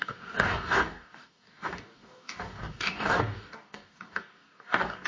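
Handling noise of hands and wiring being worked along a side-by-side's padded roll-cage tube: an irregular series of short rubs, scrapes and knocks.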